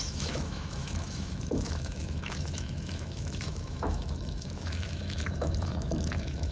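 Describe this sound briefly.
Thick tomato risotto being stirred in a pot to work in grated cheese and mozzarella: wet, sticky squelching with scattered clicks and knocks of the spoon against the pot.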